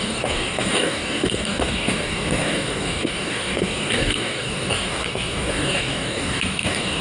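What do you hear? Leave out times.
Footsteps and walking-stick tips striking rock on a stony trail.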